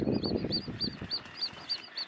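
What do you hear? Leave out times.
Little grebe chick peeping.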